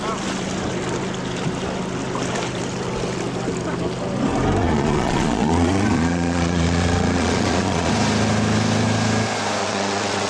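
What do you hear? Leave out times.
Yamaha outboard motor on a speedboat towing an inflatable tube, with water rushing in the wake.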